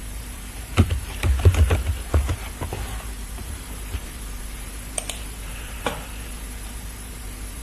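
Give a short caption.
Computer keyboard and mouse clicks during work at a computer.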